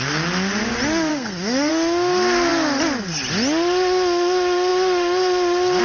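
FPV quadcopter's brushless motors whining, heard from the camera on board. The pitch swoops down and back up several times as the throttle is cut and reapplied, with one near-dropout right at the start, then holds steady for a couple of seconds before dipping again near the end.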